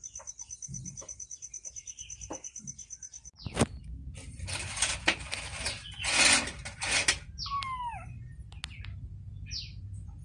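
A steady, rapidly pulsing high buzz stops abruptly about three seconds in. Loud rustling and a few sharp knocks follow, then a single high-pitched newborn kitten mew that falls steeply in pitch. Short high chirps come near the end.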